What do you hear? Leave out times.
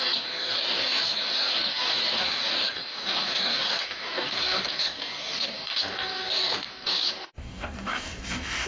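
A printer running: its mechanism whirs in steady tones that start and stop, with rapid clicking throughout.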